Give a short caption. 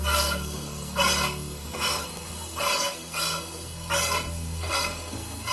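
Home-built single-cylinder-style paddle-wheeler steam engine running in reverse on compressed air.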